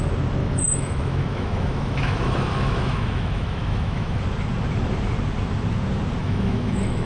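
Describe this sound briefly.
Steady city street traffic: car and motorbike engines running and passing.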